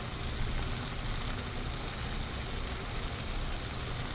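Thick tomato gravy simmering faintly in a pan, a soft even bubbling over a low steady hum.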